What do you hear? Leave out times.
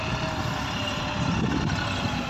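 Massey Ferguson 260 tractor's three-cylinder diesel engine labouring under heavy load as it hauls a loaded sand trolley up a steep sandy slope.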